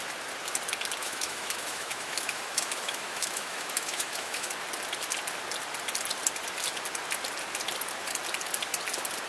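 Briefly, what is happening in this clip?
Steady rain falling: a soft hiss with a dense, irregular scatter of sharp raindrop ticks on a hard surface.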